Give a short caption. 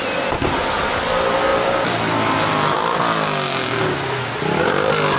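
Fireworks shells going off.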